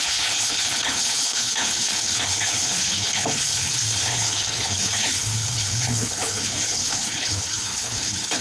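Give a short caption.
Beef and chopped tomato sizzling in a metal pot while a metal spoon stirs them, scraping and clinking irregularly against the pot over a steady frying hiss.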